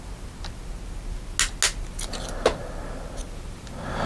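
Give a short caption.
Scissors snipping resistors off their paper-taped strip, the blades closing on the wire leads: two sharp snips in quick succession.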